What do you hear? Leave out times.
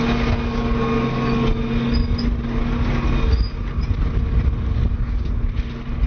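International Harvester 6588 2+2 tractor's diesel engine running steadily under load, pulling a tillage implement through corn stubble, with low rumble from wind on the microphone.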